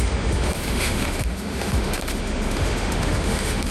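Steady outdoor street noise with a low rumble, broken by a few short crackles and clicks.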